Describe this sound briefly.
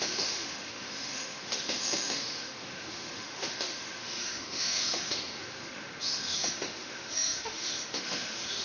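BNSF double-stack container train's cars rolling past, their wheels clicking steadily over the rails, with recurring high-pitched wheel squeal.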